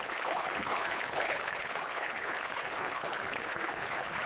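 Large crowd in the stadium stands applauding steadily, a sustained round of clapping.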